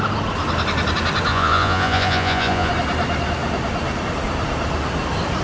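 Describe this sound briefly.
Outdoor ambience: birds calling repeatedly.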